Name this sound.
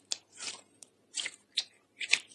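slime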